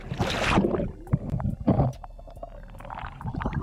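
A person plunging under river water: a loud splash about half a second in, then irregular churning and sloshing splashes as he comes back up.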